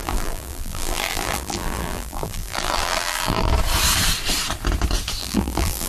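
A page of a large hardcover picture book being turned by hand: paper rustling and sliding, with a sharp rustle at the start and a longer one in the middle as the page goes over, then the fingers smoothing it flat.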